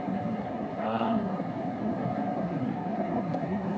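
Steady low rumble and hiss of road noise inside a moving car, with a brief vocal sound about a second in.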